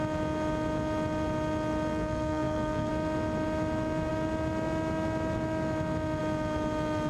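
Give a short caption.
RC model aircraft's motor and propeller, heard through the onboard camera: a steady humming tone with a row of overtones, holding nearly one pitch, over a rush of wind noise.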